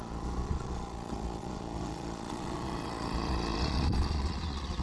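Motorcycle engine running as the bike is ridden uphill, growing louder toward the end, with a sharp thump about four seconds in.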